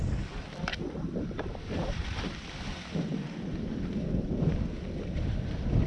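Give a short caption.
Wind rushing over an action camera's microphone while skiing downhill, mixed with the hiss and scrape of skis sliding on snow.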